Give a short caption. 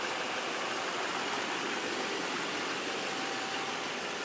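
2008 Duramax LMM 6.6 L V8 turbo-diesel idling steadily just after its first start on new glow plugs.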